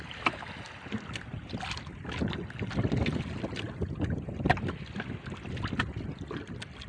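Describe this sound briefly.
Wind buffeting the microphone and sea water slapping and lapping against a small boat's hull, with scattered sharp knocks and splashes.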